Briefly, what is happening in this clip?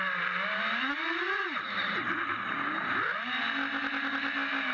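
FPV quadcopter's electric motors and propellers whining, heard close from the onboard camera. The pitch drops sharply and climbs back several times as the throttle is cut and opened again for loops, holding steady in between.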